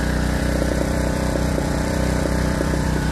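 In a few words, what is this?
mower engine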